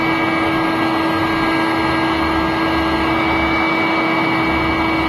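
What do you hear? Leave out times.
Electric heat gun running: a steady whir of its fan and rushing air with a strong hum.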